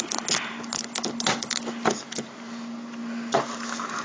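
Hard plastic action figure and its parts being handled: a quick run of small clicks and knocks in the first couple of seconds, the sharpest about one and a half seconds in, and one more knock near the end, over a faint steady hum.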